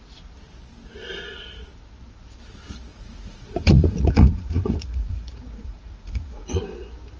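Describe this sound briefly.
Keys jangling and clinking in hand inside a car's cabin, with scattered knocks and rustling.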